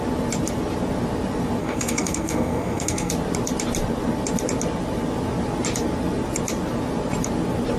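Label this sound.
computer clicks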